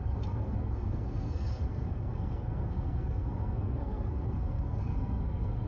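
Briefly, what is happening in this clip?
Steady road and engine noise heard inside a car's cabin while driving at highway speed, a low, even rumble.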